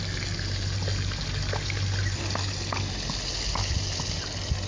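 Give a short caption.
Fish frying in oil in an iron wok over a wood fire: a steady sizzle.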